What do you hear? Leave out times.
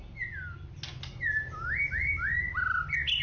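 White-rumped shama singing.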